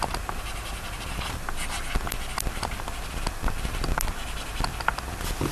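Pen stylus scratching and tapping on a drawing tablet in short handwriting strokes. Three sharp clicks stand out near the middle.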